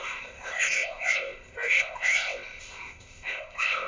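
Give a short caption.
Children's voices calling out while they play: a string of short, high-pitched calls, each rising and falling in pitch.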